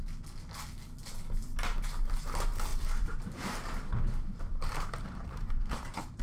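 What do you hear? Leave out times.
Hockey card pack wrappers crinkling and rustling as packs are torn open and the cards are handled, in a run of short, irregular crackles.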